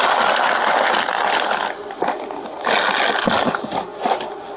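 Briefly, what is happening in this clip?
Irregular rustling, crackling and knocking as a gloved hand rummages through clothing, plastic packaging and cardboard boxes on a vehicle's back seat during a search.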